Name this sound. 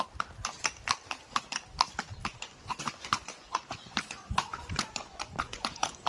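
horse hooves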